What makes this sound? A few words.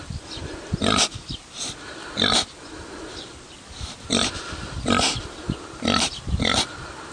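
pig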